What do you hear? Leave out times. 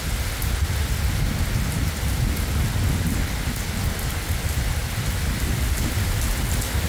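Heavy rain pouring onto a wet asphalt road during a thunderstorm, with a low rumble of thunder underneath.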